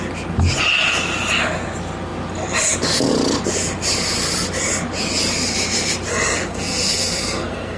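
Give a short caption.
A person's breathy huffs and mouth noises.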